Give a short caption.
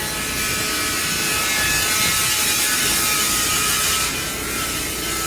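Steady whine of a small motor-driven machine with a hiss.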